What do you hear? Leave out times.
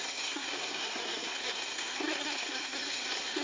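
Homemade gravity-feed metal band saw running steadily, its blade cutting through aluminum stock.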